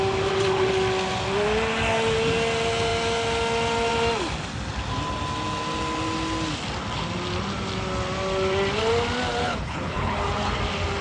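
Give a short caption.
Proboat StealthWake 23-inch deep-V RC boat's brushed electric motor whining as it runs on a 2S LiPo pack.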